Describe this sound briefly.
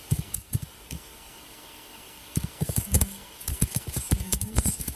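Typing on a computer keyboard: key clicks come in quick uneven bursts separated by short pauses.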